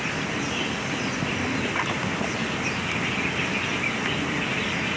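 Birds chirping over a steady outdoor background hiss, with one sharp click about two seconds in.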